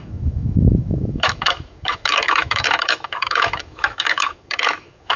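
A pair of deer antlers rattled together by hand: a single clack, then a quick, irregular run of hard clacks and clatter as the tines knock and grind against each other, ending in one last click. This is deer rattling, imitating two bucks sparring to pull bedded bucks in.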